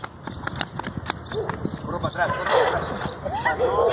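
Quick running footsteps of children in sneakers slapping on a concrete court, about six sharp steps a second. Voices break in about halfway through.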